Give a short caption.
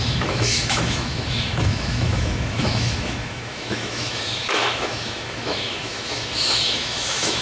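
Scattered knocks and clatter from a garden hose being handled and fed into a hot tub to drain it.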